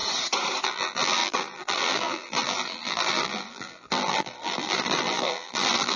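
A loud hiss of static, chopped by frequent crackles and short breaks every fraction of a second, with a faint steady whine underneath.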